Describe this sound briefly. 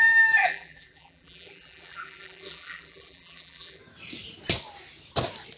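A rooster crowing repeatedly, about five calls.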